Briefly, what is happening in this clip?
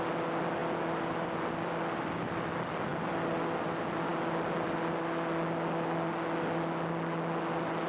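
Onboard sound of a radio-controlled model aeroplane in flight: a heavy rush of air over the microphone.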